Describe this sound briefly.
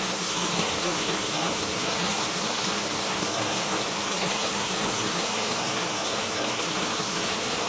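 Steady rain falling, an even hiss flecked with small drop ticks, over a constant low tone.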